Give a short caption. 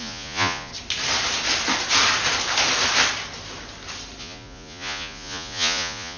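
Plastic shopping bag rustling and crinkling as groceries are lifted out of it and set down on a counter, in bursts, with a few light knocks.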